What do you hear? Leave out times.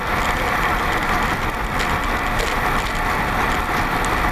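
Wind rushing over the microphone of a camera mounted on a racing bicycle riding at speed, with tyre noise from the road and frequent rattling clicks from the mount over the rough surface.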